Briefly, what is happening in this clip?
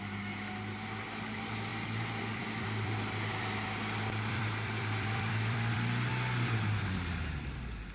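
1983 Toyota pickup's engine revving hard as it churns through deep mud ruts, mud-caked tyres spinning and flinging mud.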